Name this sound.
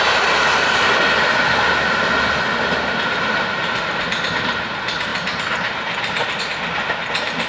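train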